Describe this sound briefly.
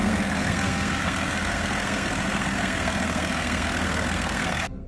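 BMW 328xi's 3.0-litre inline-six running with a newly replaced ignition coil fitted.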